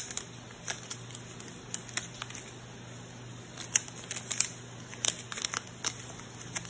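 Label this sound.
plastic wrap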